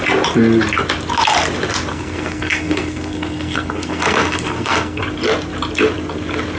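Close, wet chewing and irregular crunches, about one a second, of people eating chicken with their hands, bones included, over a faint steady hum.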